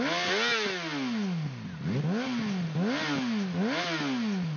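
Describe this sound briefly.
2014 Yamaha YZF-R6's inline-four engine with a GYTR carbon slip-on exhaust, revved in neutral on the stand.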